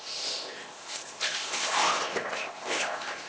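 A large sheet of paper rustling and crackling as it is handled, in a run of brisk bursts that is loudest around the middle.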